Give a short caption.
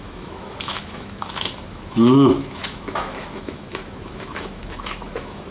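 Biting into and chewing raw agati (Sesbania grandiflora) flowers: crisp crunches and small wet chewing clicks.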